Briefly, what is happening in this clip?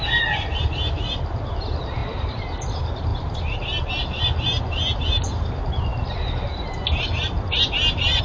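Wild songbirds calling.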